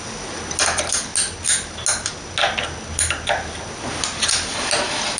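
A string of sharp, irregular metal clicks and clinks, starting about half a second in: a wrench working the outer clamping bolts of a jointer's knife cutterhead, lightly snugging a freshly set knife in place.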